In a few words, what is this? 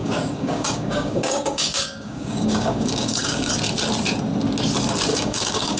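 frying flatbread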